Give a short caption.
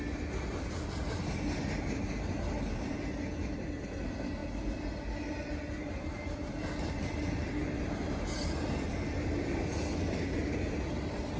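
Loaded freight cars (hoppers and tank cars) rolling past close by: a steady rumble of steel wheels on the rails with clickety-clack over the rail joints and a steady whine from the wheels.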